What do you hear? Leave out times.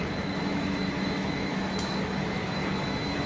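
PET sheet extrusion line running: a steady industrial machinery drone with a constant high whine over a low hum, and a few faint clicks scattered through.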